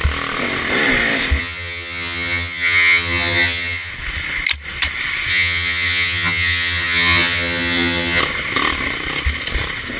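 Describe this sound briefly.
Off-road dirt bike engine heard from the bike, revs rising and falling with the throttle over a rough trail, over wind buffeting the microphone.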